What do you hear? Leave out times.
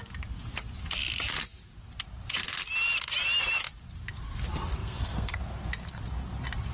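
Impact wrench with a 16 mm socket run in several short bursts, its motor whine rising and falling, loosening the bolts to separate a truck's front brake caliper.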